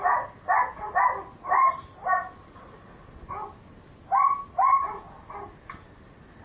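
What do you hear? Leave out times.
A dog barking repeatedly, short mid-pitched barks coming in runs with brief pauses.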